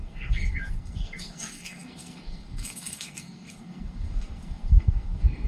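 Small birds chirping: a scatter of short, high calls in the first half, fading out, over a faint low rumble.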